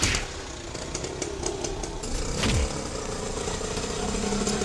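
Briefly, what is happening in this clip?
Auto-rickshaw engine running as the three-wheeler drives along, growing gradually louder as it approaches, with a rapid ticking rattle over the engine note.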